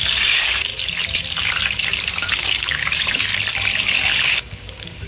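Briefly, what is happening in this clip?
Hot oil sizzling loudly as peeled hard-boiled eggs are slid off a wooden spoon into the pan to fry.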